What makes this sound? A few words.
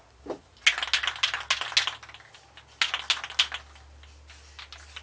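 spray can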